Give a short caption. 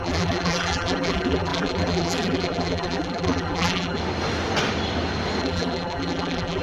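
Mehran Express passenger train rolling past along a station platform: a steady rumble of wheels on rail with frequent irregular clicks over rail joints and a thin, steady high-pitched wheel squeal.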